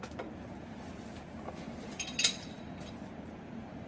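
Steady workshop background noise with small metal clinks of tools being handled, one sharper metallic clink about two and a half seconds in.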